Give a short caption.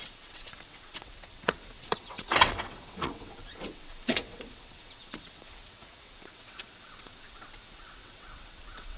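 A car's door and rear hatch being worked: a string of scattered clicks and knocks.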